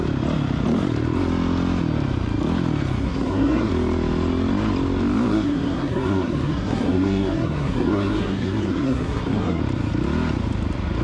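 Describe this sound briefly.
Honda CRF450X dirt bike's single-cylinder four-stroke engine on a motocross lap, its pitch rising and falling over and over as the throttle is opened and shut through the jumps and corners.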